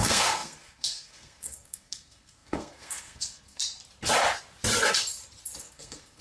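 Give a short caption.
A dog giving short barks and yelps at uneven intervals.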